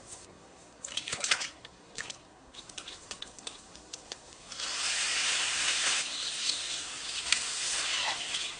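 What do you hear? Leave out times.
Wet squelching and dripping as raw meat is handled in a bowl.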